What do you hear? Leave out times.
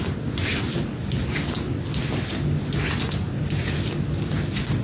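Bare feet stepping softly on a wooden parquet floor.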